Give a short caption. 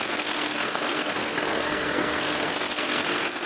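EGO HPW2000E cordless pressure washer spraying through its turbo nozzle onto a metal mower deck: a steady hiss and spatter of the jet over the hum of the pump.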